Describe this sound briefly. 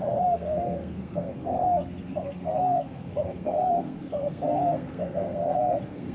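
Spotted dove cooing in repeated phrases.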